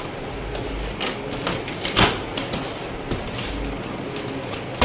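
Scissors cutting the plastic packing straps on a taped cardboard box. There are two sharp snaps, one about two seconds in and one near the end, with lighter clicks of handling in between.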